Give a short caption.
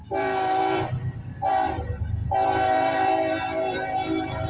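Diesel freight locomotive's air horn sounding for a grade crossing as the train approaches.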